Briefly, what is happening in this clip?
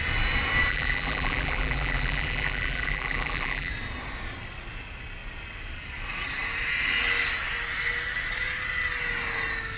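Micro electric RC airplane's brushless motor and propeller whining in flight, the pitch wavering and bending as it flies around and past. Low wind rumble on the microphone underneath, and one sharp click late on.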